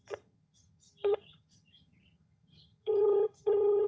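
Smartphone on loudspeaker placing a call: two short beeps, then near the end the ringback tone's double ring, two tones about half a second each with a short gap between.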